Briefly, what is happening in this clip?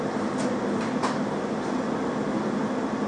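Jewellery laser welding machine running just after power-on: a steady hum.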